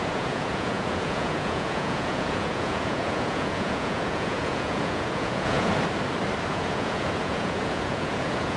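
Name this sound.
waterfall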